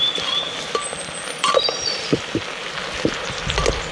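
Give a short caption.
Food sizzling as it fries in a pot, with a spoon repeatedly scraping and knocking against the pot as it is stirred.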